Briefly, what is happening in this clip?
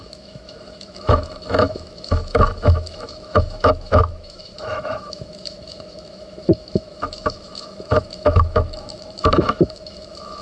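Underwater sound heard through a camera housing mounted on a speargun: a faint steady hum with scattered sharp clicks and knocks, some in quick clusters.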